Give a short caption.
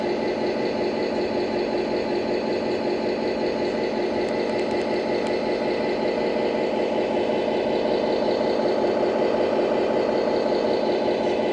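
Simulated diesel engine sound from a 1/14-scale RC heavy truck, idling steadily.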